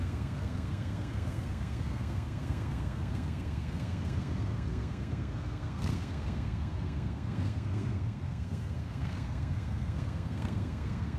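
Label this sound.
siren, motorcycles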